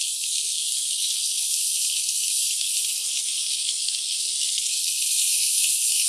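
Fish pieces deep-frying in a wok of hot oil: a steady sizzle that grows a little louder near the end.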